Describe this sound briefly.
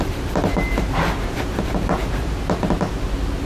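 Irregular scratching and rubbing of a pen and hands on paper.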